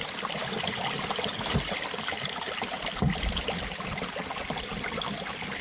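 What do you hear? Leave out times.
A steady rush of running water, like a stream.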